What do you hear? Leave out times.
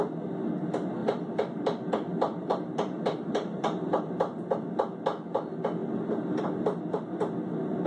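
Gas forge running with a steady roar.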